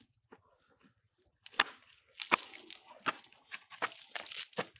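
Catch being picked out of a nylon cast net and tossed into a polystyrene box: a string of sharp clicks and knocks with rustling of the net, sparse at first and busier from about two seconds in.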